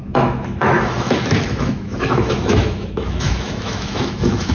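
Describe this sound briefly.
Cardboard shipping box's taped flaps being pulled open and packing paper rustling.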